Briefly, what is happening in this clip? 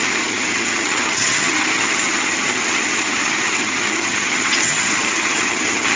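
Trailer-mounted diesel concrete pump running steadily under load.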